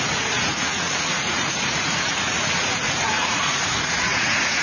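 Heavy rain falling steadily onto a flooded road, an even, unbroken hiss of rain on water.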